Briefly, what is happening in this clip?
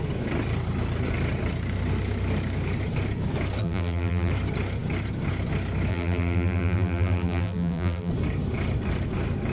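Farm tractor's diesel engine running steadily under a driver's hands while it is driven across a field, heard close up from the seat, its pitch and level shifting a little a few times.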